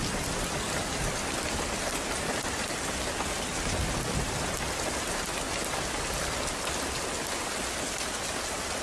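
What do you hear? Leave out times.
Steady heavy rain falling, a dense even hiss of drops.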